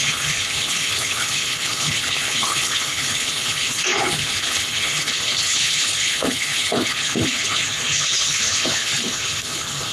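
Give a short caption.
Onion and spice sauce with white beans sizzling in a wide frying pan while a wooden spoon stirs it, scraping and tapping against the pan.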